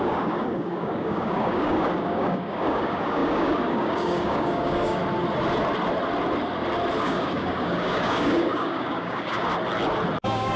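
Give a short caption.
An F-35A Lightning II and a P-51 Mustang making a close formation pass: a loud, continuous jet engine roar, with the Mustang's piston engine running underneath.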